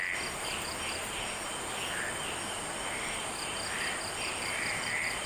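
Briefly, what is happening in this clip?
Chorus of frogs and insects: a steady high insect drone.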